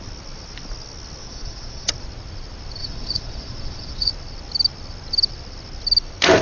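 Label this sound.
compound bow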